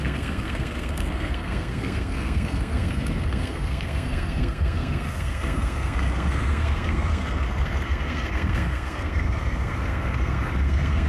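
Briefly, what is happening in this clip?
Wind buffeting the microphone in a low, uneven rumble, over a steady hum of distant city traffic.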